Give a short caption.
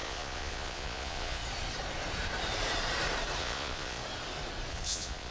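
CSX freight train rolling past close by: steel wheels clattering over the rail joints with some wheel squeal, a steady loud rumble of passing cars.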